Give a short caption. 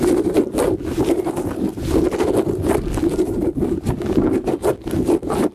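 Hands rubbing, scratching and squeezing a rubbery spiky squishy ball close to the microphone, a dense, rapid run of rubbing and scraping strokes with the strands rustling.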